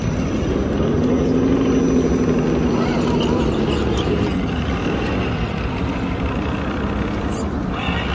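Electric motor and gear drive of an RC crawler whining, the pitch rising and falling with the throttle. A higher-pitched tone joins in during the last second.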